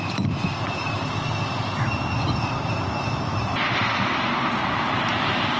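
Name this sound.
hammer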